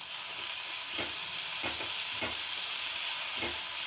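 Onions and freshly added tomato pieces sizzling in hot oil in a stainless steel kadai, with a steady hiss. A perforated steel ladle scrapes and knocks against the pan about four times as they are stirred.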